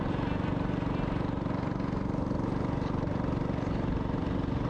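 TrailMaster Hurricane 200's engine running at a steady speed while cruising, heard from on board.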